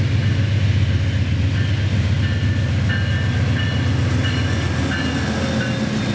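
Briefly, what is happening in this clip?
Amtrak GE Genesis diesel locomotive passing at close range under power, starting up after a stop.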